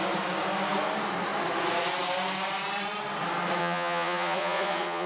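Pocket bike's small engine revving hard, its pitch rising and falling again and again.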